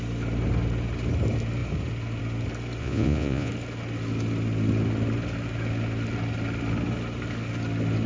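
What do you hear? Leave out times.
JCB 8018 mini excavator's diesel engine running at a steady speed under light work.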